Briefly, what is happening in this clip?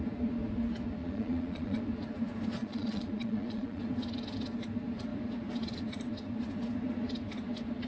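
Water boiling in a steel wok where choy sum is being blanched, over a steady low kitchen hum, with scattered light clicks and clinks.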